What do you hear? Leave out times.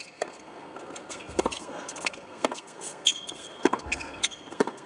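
Tennis rallies on an indoor hard court: sharp repeated racket strikes and ball bounces, with short high squeaks of shoes on the court surface.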